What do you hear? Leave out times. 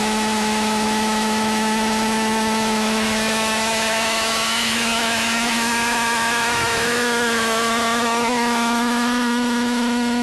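Model pulsejet engine on an RC boat running flat out.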